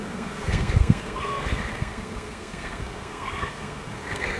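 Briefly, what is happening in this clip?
Many honeybees buzzing as they fly around a hive entrance, a steady hum. The colony is very active, bursting out after monsoon rain has kept the bees inside, and the beekeeper wonders whether they are stir-crazy.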